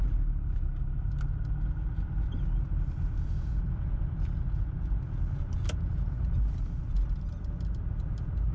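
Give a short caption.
A 1986 Volkswagen Passat B2 being driven slowly, heard inside the cabin: a steady engine hum and road rumble.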